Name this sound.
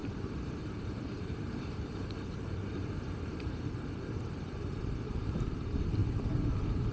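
street traffic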